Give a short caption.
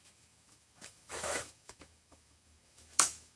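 A 2½-inch wood screw being driven by hand, turn by turn, with the small Phillips screwdriver of a Victorinox Fieldmaster Swiss Army knife. It goes in tight.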